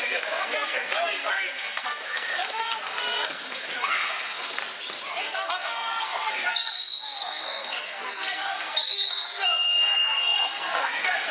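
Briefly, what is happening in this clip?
Basketball game in a gym: spectators and players talking and calling out over one another, with a basketball bouncing on the court.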